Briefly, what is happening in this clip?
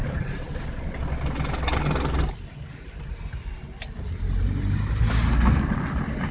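Car driving, heard from inside the cabin: a steady low engine and road rumble that rises and falls.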